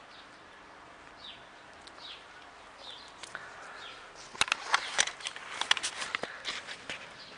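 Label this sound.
bird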